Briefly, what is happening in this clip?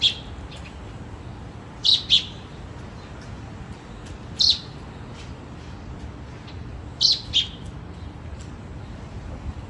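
American robins chirping.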